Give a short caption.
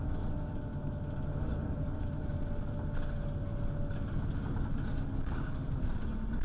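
Mercedes-Benz Citaro city bus's engine idling steadily, with pitched tones slowly rising and falling over the running.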